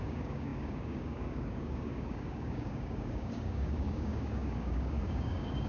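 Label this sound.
road traffic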